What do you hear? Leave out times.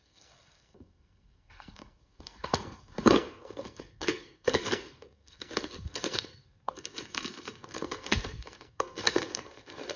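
Close-up handling of plastic containers and packaging: irregular crinkling and crackling of plastic.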